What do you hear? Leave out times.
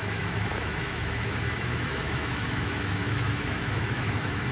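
Steady low background rumble.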